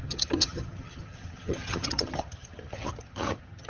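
Lubricated wiring loom being pushed by hand through a rubber firewall grommet, rubbing against the rubber in short, irregular strokes over a steady low hum.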